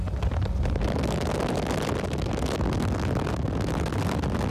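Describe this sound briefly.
Twin Mercury 2.5-litre 280 V6 two-stroke outboards running hard at high speed, a steady engine drone.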